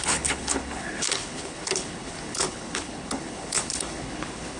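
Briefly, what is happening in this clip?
Blue painter's tape being pressed and smoothed down along the edge of an aluminium aircraft fuselage.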